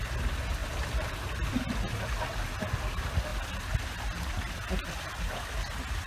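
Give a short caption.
Swimming-pool water splashing and lapping steadily as a dog paddles with a man wading alongside.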